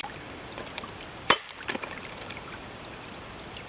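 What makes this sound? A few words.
water splashing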